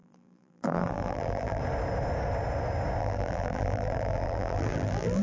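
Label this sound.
quadcopter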